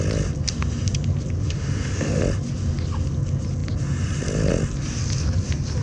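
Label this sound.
dog snoring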